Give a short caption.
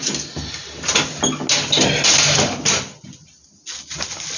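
Crinkling and rustling of a plastic bag and dry plant stems as a bagged potted plant is handled.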